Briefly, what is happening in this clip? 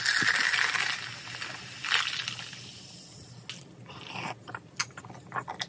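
Close-miked mukbang eating sounds: chewing and slurping chewy jjolmyeon noodles in cream sauce.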